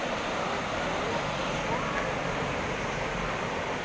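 Steady rushing of water spilling over a concrete weir.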